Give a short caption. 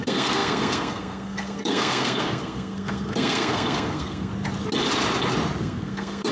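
Diesel pile hammer driving a PHC spun concrete pile.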